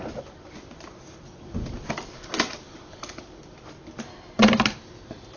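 Scattered knocks and clicks of a metal trading-card box tin being handled on a desk, with a louder knock near the end.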